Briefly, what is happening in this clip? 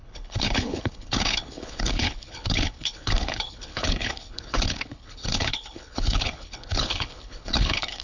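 A curved machete-type blade hacking through brush and branches.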